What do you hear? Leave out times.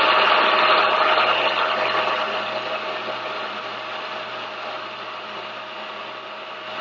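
Milling machine running a boring bar through the repaired exhaust spigot of a cast-iron Harley-Davidson Ironhead Sportster cylinder head.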